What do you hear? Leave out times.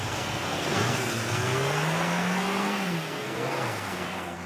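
Off-road vehicles' engines revving up and down over and over as they drive through deep mud.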